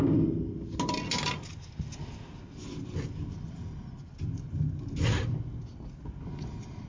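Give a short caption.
Gloved hands working the wiring at a furnace condensate pump: irregular handling knocks, clicks and rubbing of wire and fittings against the pump.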